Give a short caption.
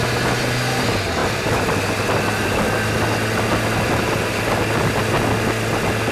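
Vehicle driving through city traffic, as picked up by its dashcam: a steady engine drone under dense road and wind noise.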